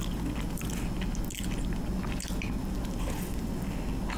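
Close-miked chewing and biting of food, with irregular small crunches and mouth clicks.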